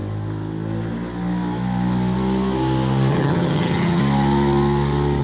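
Small motorcycle engine running and accelerating, its pitch stepping up twice, loudest a little past the middle.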